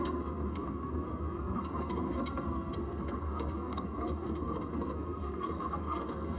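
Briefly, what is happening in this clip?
Jeep being driven, heard from a camera mounted at its front axle: a steady rumble of drivetrain and tyres, with scattered short knocks from the running gear.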